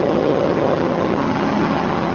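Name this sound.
traffic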